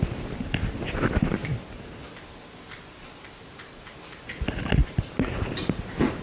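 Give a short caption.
Scattered light clicks and knocks of tools and a small metal piece being picked up and set down on a workbench, in two bursts with a pause between.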